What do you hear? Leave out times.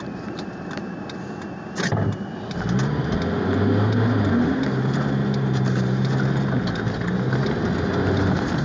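Car driving on a snow- and slush-covered road, heard from inside the cabin: steady tyre and road noise with the engine running.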